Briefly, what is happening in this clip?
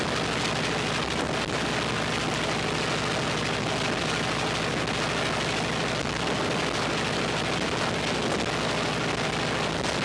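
Ilyushin Il-14T's left engine, a Shvetsov ASh-82T fourteen-cylinder radial, running steadily on a ground run.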